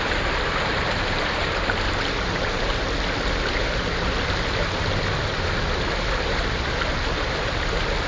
Mudan River, Shuangxi Dist., New Taipei City - Stream
New Taipei City, Taiwan, 29 June 2012